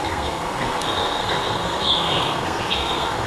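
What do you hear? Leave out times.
Small birds chirping and calling on and off against a steady outdoor hiss.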